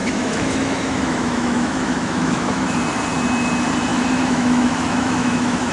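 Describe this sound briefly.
Diesel engine of a single-deck bus idling steadily with a rattly sound.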